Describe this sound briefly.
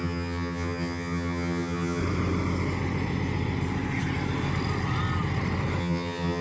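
A boat engine running steadily under way, a constant low drone, over a hiss of wind and water.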